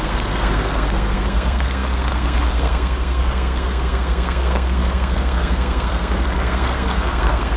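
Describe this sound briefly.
Moored Sydney ferries' diesel engines idling.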